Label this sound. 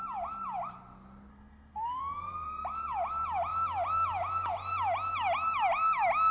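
police siren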